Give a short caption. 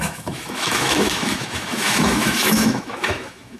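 Cardboard shipping box being opened by hand.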